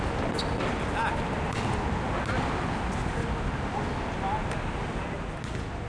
005-NYC outdoor basketball court, ambience
Basketball, Sport, Foley, New-York, Outdoor, Court